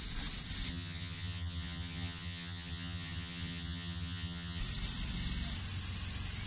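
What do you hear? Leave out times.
Agrodrip pop-up spray sprinklers watering a lawn, giving a steady high hiss of water spraying.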